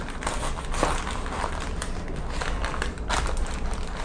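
Knife sawing through a paper-wrapped kimbap roll on a wooden cutting board, the paper wrapping crinkling in faint, irregular strokes.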